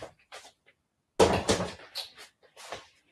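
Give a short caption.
Kitchen clatter.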